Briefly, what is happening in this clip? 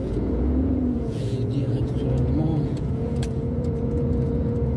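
Car engine running during slow driving in town traffic, heard from inside the cabin, its pitch rising and falling as the car speeds up and slows.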